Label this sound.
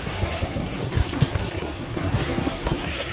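wind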